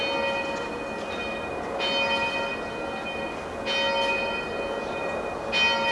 Bells of Sv. Jakub on a Saturday 6 pm
Praha-Praha, Czech Republic